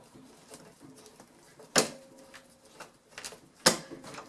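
Two sharp metallic clicks about two seconds apart, the first with a short ring, and fainter ticks between them: a screw being set and driven through a dishwasher's metal mounting bracket into hard oak.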